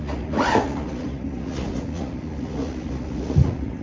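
A zipper on a handbag pulled in one brief stroke near the start, then quieter handling of the bag and a soft thump near the end, over a steady low hum.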